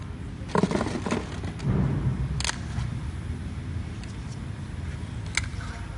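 White plastic flip-lid boxes clicking and clattering as a hand pushes and slides them on a table. There is a cluster of knocks about a second in, then single sharp clicks near three seconds and again after five and a half seconds, over a steady low hum.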